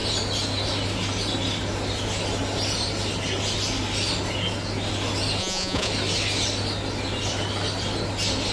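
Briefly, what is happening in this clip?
Many small birds chirping continuously over a steady low hum.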